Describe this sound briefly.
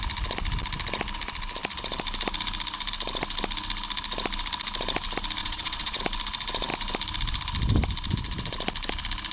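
M17 1.6cc four-stroke petrol hit-and-miss model engine running steadily on its own.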